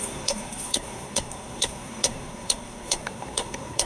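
A steady run of sharp, evenly spaced ticks, a little over two a second.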